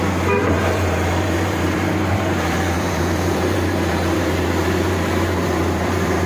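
Diesel engine of a John Deere 595D wheeled excavator running steadily under load, a constant low drone, with a brief higher-pitched sound under half a second in.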